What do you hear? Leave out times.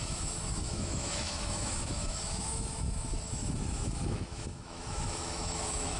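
Walkera V450 electric 450-size RC helicopter flying 3D aerobatics at a distance. Its rotor and motor whine slides up and down in pitch with the manoeuvres under heavy wind buffeting on the microphone.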